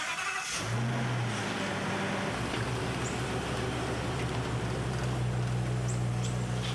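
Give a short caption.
Coachmen Leprechaun Class C motorhome's engine starting up and running with a steady low drone as the motorhome drives off.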